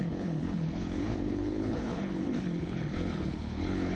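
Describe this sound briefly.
Dirt bike engine heard from the rider's seat, revving up and falling back over and over as the rider accelerates and shifts along a trail.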